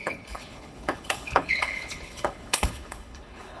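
Table tennis rally: the ball clicks sharply off bats and table in quick, irregular succession, with short squeaks of players' shoes on the court floor.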